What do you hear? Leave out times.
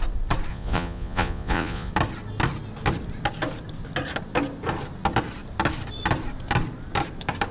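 Metal spatula rapidly chopping and scraping shawarma chicken and cabbage on a flat steel griddle.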